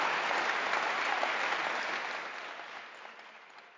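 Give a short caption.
Audience applauding.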